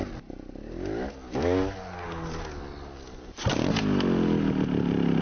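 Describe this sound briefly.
Trials motorcycle engine revved in several quick throttle blips, its pitch rising and falling.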